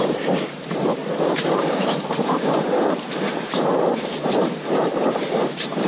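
Footsteps and rustling of a hiker walking down a muddy forest trail: irregular scuffing steps with crackles of leaves and brushed vegetation, about one or two a second.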